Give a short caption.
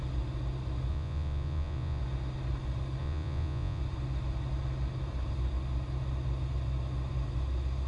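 Cessna 172's piston engine and propeller running steadily in flight, heard inside the cabin as a loud, constant drone.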